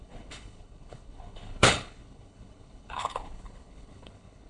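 Spatula scraping and knocking against a stainless steel pan while stirring whole spices frying in oil, with one sharp clack about one and a half seconds in and a rougher scrape about a second later.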